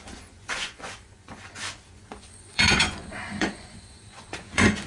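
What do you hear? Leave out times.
Steel mount/demount bar of a mini manual tire changer clanking against the wheel rim and center post while prying a tire bead off the rim. Several light knocks.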